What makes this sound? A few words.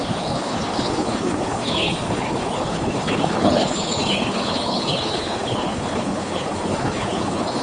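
heron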